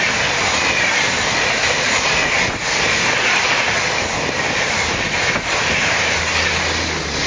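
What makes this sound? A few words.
passenger train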